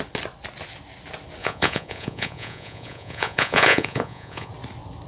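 A deck of tarot cards being shuffled by hand, with quick flicks and slaps of card on card coming in clusters, loudest about two-thirds of the way through, then thinning out.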